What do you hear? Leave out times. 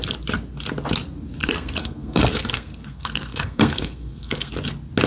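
Slime being squeezed, pressed and folded by hand in a plastic tub, giving irregular sharp clicks and pops as trapped air bursts out.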